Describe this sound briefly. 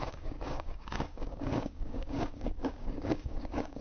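Close-miked biting and chewing of a packed slab of freezer frost: a dense, unbroken run of crisp crunches.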